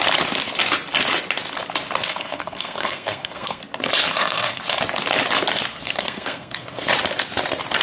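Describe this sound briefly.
Brown paper courier bag being crumpled and torn open by hand.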